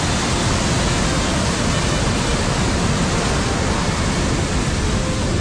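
Waterfall: whitewater rushing steadily down a rocky gorge, a dense, even noise.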